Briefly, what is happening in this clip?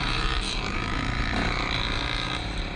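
ATV engine running while being ridden, revving up and down.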